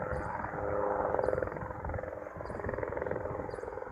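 Distant Enstrom 480B turbine helicopter approaching, its rotor thrum carrying a whine that swells about a second in and then eases. Wind buffets the microphone.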